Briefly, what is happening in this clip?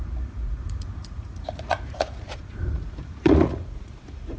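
Kitchen handling sounds: a few light clicks and taps.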